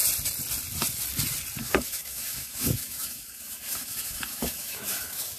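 Gloved hands kneading a paste of minced snakeskin gourami and pork in a plastic bowl: irregular soft pats and crinkles from the wet mixture and loose plastic gloves, with a few sharper clicks.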